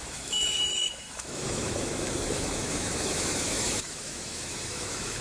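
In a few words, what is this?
floodwater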